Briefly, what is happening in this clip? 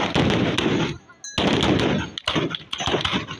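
A rapid, overlapping volley of gunshots from long muzzle-loading guns fired by a group of men.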